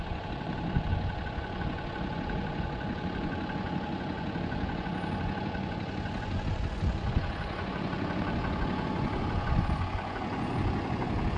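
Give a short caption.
Ram 3500's Cummins turbodiesel running steadily at low revs as the heavy truck crawls down a steep rock slope.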